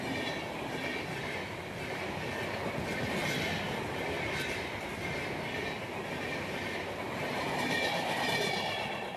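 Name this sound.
train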